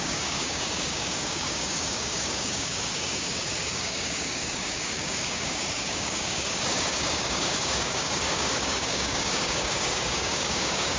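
Girlevik Waterfall's water falling, a steady rush of water that grows a little louder about six and a half seconds in.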